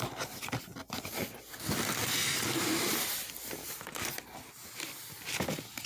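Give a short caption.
Cardboard Nike shoebox being handled and opened.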